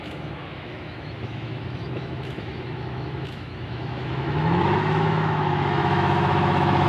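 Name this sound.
railmotor engine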